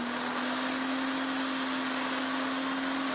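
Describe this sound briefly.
Diesel pickup truck doing a burnout, its rear tyres spinning in a cloud of smoke.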